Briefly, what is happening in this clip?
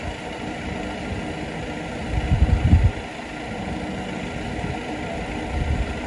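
A vehicle engine idling steadily, with gusts of wind buffeting the microphone.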